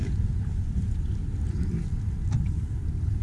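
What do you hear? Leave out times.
Steady low rumble of wind buffeting the microphone on an open boat.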